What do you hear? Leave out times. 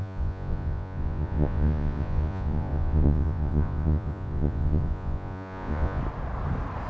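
Street ambience under a steady low wind rumble on the microphone, while walking a city sidewalk.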